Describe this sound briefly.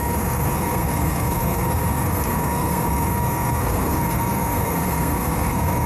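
Steady mechanical hiss and hum of running machinery in the room, with a faint steady whine.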